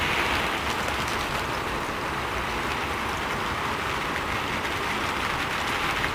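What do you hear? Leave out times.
Steady rain falling: a faint, even hiss.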